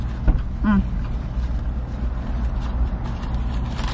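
Steady low hum of a parked car's engine idling, heard from inside the cabin, with one short click about half a second in.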